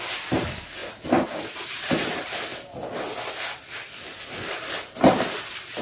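Thin pink wrapping paper rustling and crinkling in the hands as it is gathered and folded into a gift ribbon.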